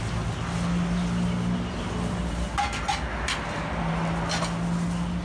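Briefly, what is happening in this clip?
Street-stall ambience: a steady low rumble with occasional sharp clinks of ceramic bowls and metal utensils being set down on a steel counter.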